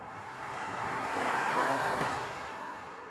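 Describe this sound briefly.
2001 Jaguar XKR convertible with a supercharged V8 driving past, engine and tyre noise swelling and fading as it passes.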